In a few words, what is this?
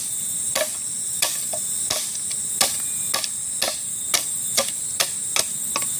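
machete chopping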